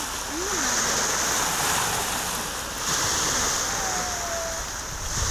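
Sea surf washing on the shore, with wind on the microphone. A high, even hiss switches on and off every second or two.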